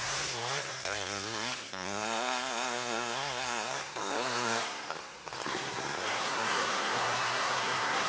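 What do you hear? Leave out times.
Hillclimb motorcycle engine run hard at full throttle up a steep hill, its pitch rising and falling as the bike bucks and the rear wheel spins.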